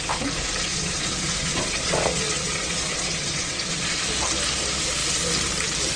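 Pangasius fish fillets frying in a pan, a steady sizzle.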